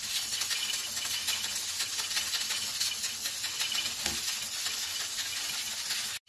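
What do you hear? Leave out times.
Steady hissing from the gas stove, where a chapati cooks on a tawa beside a pressure cooker.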